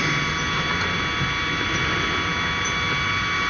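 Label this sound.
collet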